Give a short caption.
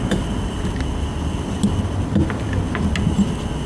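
Small plastic and metal clicks and taps from hands fitting a retaining clip onto a VW Polo window regulator's slider.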